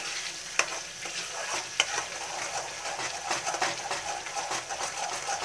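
Ground onion-tomato paste frying in hot oil in a metal kadhai, sizzling steadily while a metal spoon stirs and scrapes through it. Two sharper clinks of the spoon on the pan stand out, about a half and one and a half seconds in.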